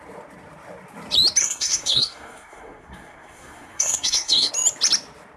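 Cinereous tit (gelatik batu) singing: two short bursts of loud, high whistled notes with rising and falling glides, about a second in and again about three and a half seconds in.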